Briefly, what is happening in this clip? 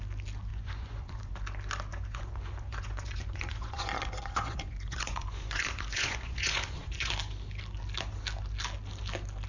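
A dog crunching and chewing pieces of scorched rice crust (nurungji): bursts of sharp, crisp crunches with quieter pauses between them.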